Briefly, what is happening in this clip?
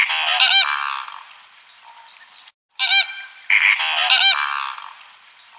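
Flamingo honking: loud, goose-like nasal calls in three groups, several quick honks in each, each group trailing off in an echo.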